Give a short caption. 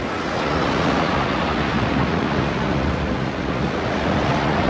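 Wind rushing over the camera's microphone while riding a bicycle, a steady rushing noise mixed with road traffic.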